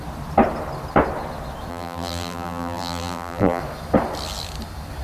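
Four sharp knocks in two pairs, each pair about half a second apart, over a steady low rumble.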